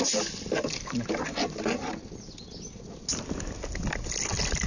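A steel ladle stirring thick fish curry in an aluminium pot, with wet sloshing and light clicks and scrapes against the pot. The sound drops out briefly about two seconds in, then the stirring and bubbling noise picks up again.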